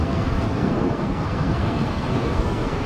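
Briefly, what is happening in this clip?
Wind rushing over the microphone with the steady drone of a Kymco KRV scooter and its tyres, riding at highway speed of about 100 km/h.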